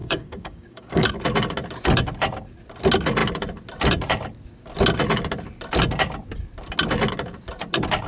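Magnetic Flagman wigwag crossing signal's electromagnetic mechanism running, powered at 12 volts: a loud, regular mechanical clack about once a second as its swinging armature drives the banner back and forth.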